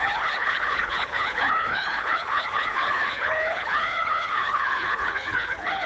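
Several women laughing and squealing together, their high voices overlapping.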